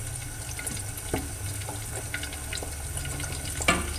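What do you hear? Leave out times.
Chicken wings deep-frying in a pot of hot oil, a steady crackle of many small pops.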